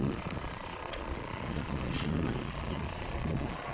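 Outdoor ambience: a low rumble that swells and eases, with a few faint ticks.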